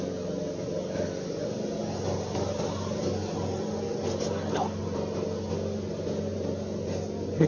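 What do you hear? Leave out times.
A steady low mechanical hum, like a motor running, with people's voices in the background.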